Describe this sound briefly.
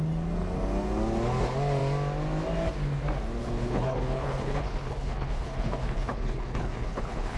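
BMW M4's twin-turbo inline-six through an Akrapovic slip-fit cat-back exhaust with carbon fibre tips, heard from inside the cabin while driving.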